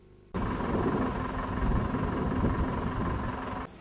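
Wind buffeting an outdoor camera microphone: a rough low rumble with a faint steady hum in it. It starts abruptly about half a second in and cuts off suddenly near the end.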